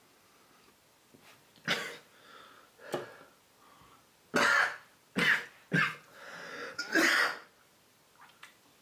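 A man coughing in a series of about six harsh coughs, the throat irritated by food seasoned with pepper spray.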